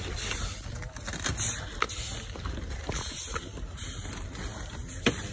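Leafy branches rustling in uneven bursts as they are pulled and handled, with a few sharp clicks.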